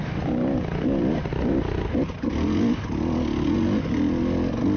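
Dirt bike engine on a trail ride, revving up and down repeatedly for the first few seconds, then settling into steadier running.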